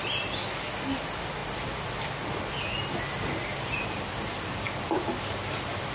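Steady high-pitched insect trill, typical of crickets or cicadas. A few short chirps sound over it in the first second and again around three seconds in, with a faint click near the end.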